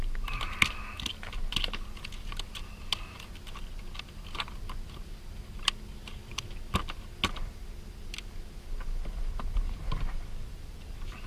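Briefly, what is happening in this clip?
Scattered sharp clicks and light knocks as a landed fish, rod and tackle are handled on a plastic fishing kayak's deck.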